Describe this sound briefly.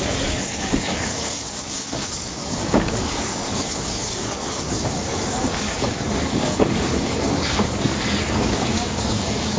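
Narrow-gauge steam train running, heard from aboard: a steady rushing noise of the train and its steam hiss.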